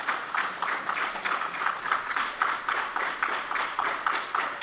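A small crowd clapping steadily in rhythm, rallying behind a wrestler.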